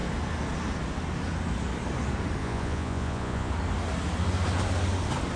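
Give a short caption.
Road traffic on a city street.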